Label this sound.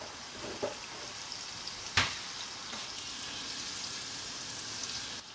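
frying food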